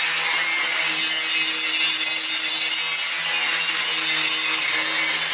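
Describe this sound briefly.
Handheld angle grinder with an abrasive disc grinding rust off a steel crosscut saw blade: a steady motor whine under loud, harsh grinding hiss.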